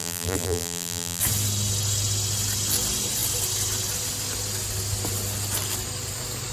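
A steady low hum, like an engine running nearby, with a short burst of voice just after the start.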